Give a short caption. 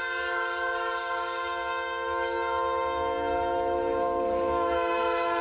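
A Norfolk Southern diesel freight locomotive sounding a long multi-note air horn as the train approaches and passes.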